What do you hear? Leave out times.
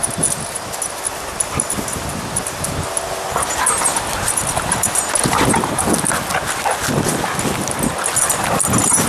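Two dogs play-fighting on grass.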